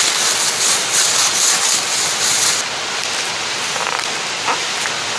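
Thin clear plastic crinkling and rustling as it is handled by hand for about the first three seconds. Then it goes quieter, with a few light clicks of metal kitchen tongs picking up slices of raw pork loin.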